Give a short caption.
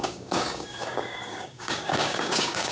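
Cardboard perfume box being opened by hand: quiet, irregular knocks, taps and rustles of the box and its inner packaging being handled.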